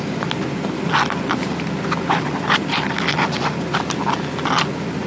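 Rabbit eating pellets from a bowl close to the microphone: a run of short, irregular crunches and clicks for about four seconds.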